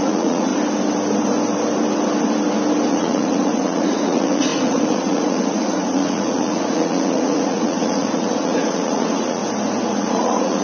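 Steady machinery drone of a big-bag filling line, an even hiss with a low hum that drops away about two-thirds of the way through and a faint high whine.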